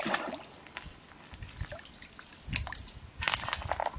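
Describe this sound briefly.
Hands splashing and dabbling in shallow water.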